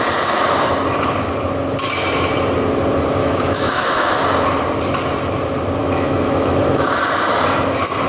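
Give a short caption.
Short welding-arc tacks on thin sheet metal.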